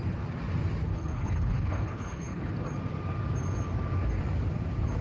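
Wind buffeting the microphone: an uneven, gusting low rumble. A faint thin steady tone sounds through the middle.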